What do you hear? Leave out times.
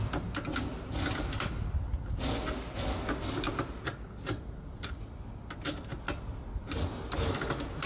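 A 22 mm spanner is working a stretcher's swivel caster stem loose, giving repeated sharp metallic clicks and ticks as the wrench turns and is reset on the nut.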